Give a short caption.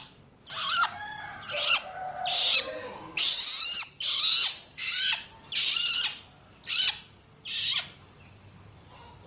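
Young long-tailed shrike (cendet) giving its begging call (loloan).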